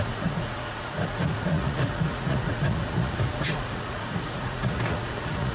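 A steel tool scraping along the edge of a stainless steel knife blank to scribe a center line, metal scratching on metal in short irregular strokes, with a sharp click about three and a half seconds in. A low steady hum runs underneath.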